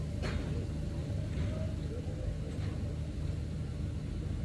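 A heavy engine running steadily with a low, even hum, with a sharp knock about half a second in and fainter knocks later.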